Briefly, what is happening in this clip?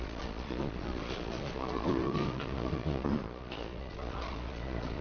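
Bowling alley sounds: a bowling ball rolling down the wooden lane and hitting the pins, over a steady low rumble with scattered clatter and knocks of pins and balls.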